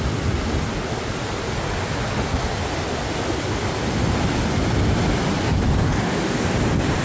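Miin Waterfall, about 50 m high and in heavy flow, crashing down into its pool: a steady, even rush of falling water.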